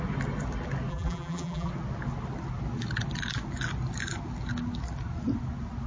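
Mini Australian Shepherd puppy chewing a dry Cheerio, with a quick run of crisp crunches about halfway through.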